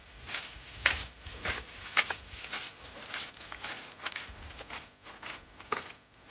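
Footsteps on a dirt lane, about two steps a second, stopping about five and a half seconds in.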